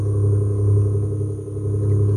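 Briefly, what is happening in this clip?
Electric drive of a solar-powered boat running steadily under way.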